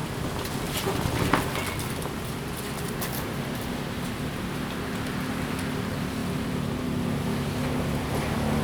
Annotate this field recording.
Small village, Roadside, Construction, Zoom H2n MS+XY